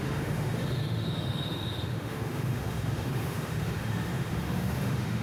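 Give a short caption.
Steady city street traffic: the running engines and tyre noise of passing vehicles make a continuous rumble. A few short high-pitched tones come through now and then.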